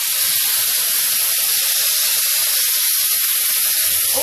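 Vegetables and squid sizzling hard in a hot frying pan as soy sauce is poured in: a loud, steady hiss.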